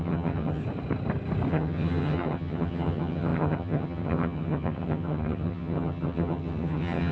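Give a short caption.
Motorcycle engine running steadily under way, heard from the rider's seat, mixed with rushing wind buffeting the microphone.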